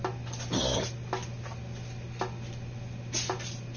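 Solid-state electric fence charger pulsing on test, a sharp click about once a second over a steady low hum. There is a louder noise just before a second in.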